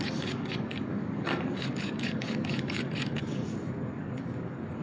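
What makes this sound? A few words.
rivet nut setter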